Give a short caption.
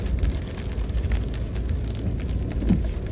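Car driving slowly, heard from inside the cabin: a steady low rumble of engine and tyres on the road, with scattered light knocks and rattles.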